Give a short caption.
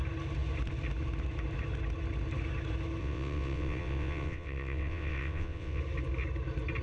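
Wind buffeting and road rumble on a camera mounted on the nose of a small electric race car as it drives, with a steady hum that slowly drifts up and down in pitch.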